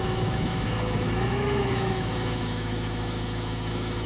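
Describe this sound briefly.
Case 60XT skid steer's diesel engine running steadily while powering a Bradco 408 backhoe attachment through its auxiliary hydraulics, the engine note dipping slightly now and then under load.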